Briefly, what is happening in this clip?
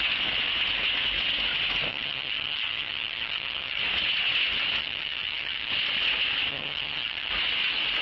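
Industrial metal shredder running and shredding aluminium scrap such as engine blocks and car wheels: a steady, loud din with a strong high hiss and faint scattered knocks.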